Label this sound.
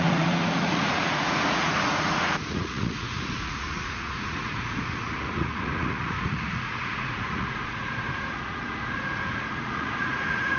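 ambulance siren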